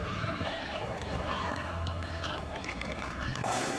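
Distant shouts and calls of players and spectators across an open sports field. Near the end it cuts to much louder voices talking in an echoing room.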